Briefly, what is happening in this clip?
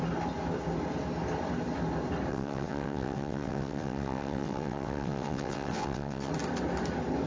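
Exercise bike running steadily under pedalling, a constant low mechanical hum and whir.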